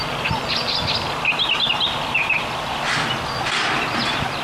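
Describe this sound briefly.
Scattered short, high bird chirps over a steady outdoor hiss.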